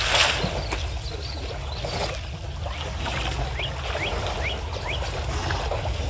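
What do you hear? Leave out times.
Water splashing and sloshing as African elephants wade and a calf swims in a waterhole, with irregular louder splashes.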